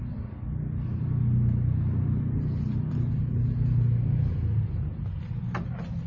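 A steady low rumble, with scattered light clicks and one sharp knock about five and a half seconds in.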